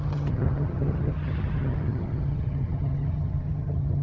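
Small outboard motor on a jon boat running at a steady speed, a constant low hum, pushing the boat along. It comes in about half a second in.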